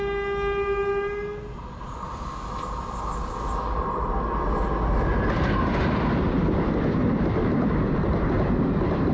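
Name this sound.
passing train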